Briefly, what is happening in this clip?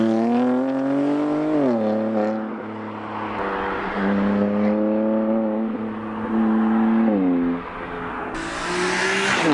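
BMW M2 Competition's twin-turbo straight-six running through a loud aftermarket PCW exhaust. It accelerates hard again and again, the engine note climbing through the revs and dropping back at each gear change.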